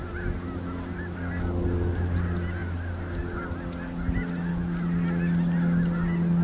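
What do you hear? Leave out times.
A large flock of geese honking in a continuous, overlapping chatter.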